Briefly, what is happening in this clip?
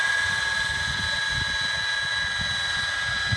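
Radio-controlled scale MD 500E helicopter hovering.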